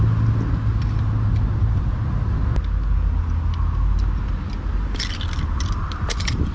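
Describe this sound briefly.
Steady low rumble, with small rustles and clicks of hands and fishing tackle as a swallowed hook is worked out of a small fish.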